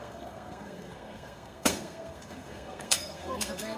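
Background chatter of an outdoor crowd, with two sharp knocks a little over a second apart, the first about halfway through.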